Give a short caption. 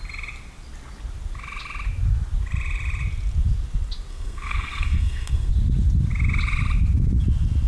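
Frogs calling.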